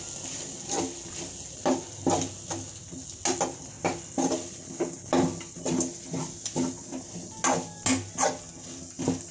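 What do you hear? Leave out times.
Steel spoon stirring pork fry in a coated kadai.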